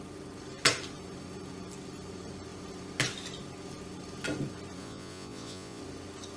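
Small clicks and knocks of the hand blender's plastic housing, switch and wires being handled on a table: three separate sharp knocks, the first about a second in, over a faint steady hum.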